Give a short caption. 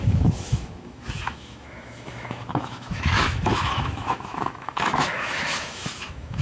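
Pages of a paperback colouring book being turned and pressed flat by hand: irregular paper rustling and swishing.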